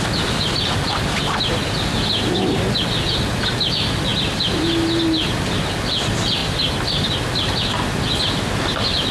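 Steady high-pitched chirping outdoors, several short chirps each second. A brief low tone sounds about five seconds in.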